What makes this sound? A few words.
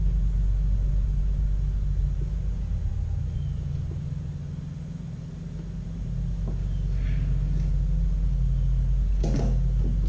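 engine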